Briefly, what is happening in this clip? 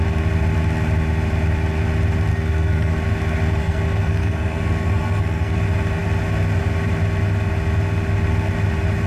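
Propeller aircraft's engine and propeller droning steadily in level cruise flight, an even, unchanging pitch with rushing air noise over it.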